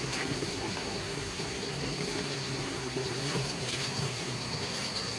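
Three short runs of rapid high chirps, several a second, from a small animal such as a bird or insect, over a steady low hum, with a few faint clicks.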